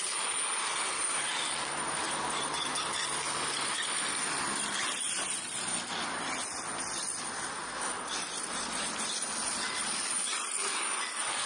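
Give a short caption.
HSP Brontosaurus Pro RC monster truck driving about under its brushless electric motor: a motor whine with tyre noise over the ground, swelling and fading as it makes its runs.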